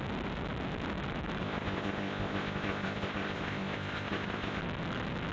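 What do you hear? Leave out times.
Motorcycle engine running steadily at cruising speed, picked up loud by a camera clamped to the frame right next to the engine block.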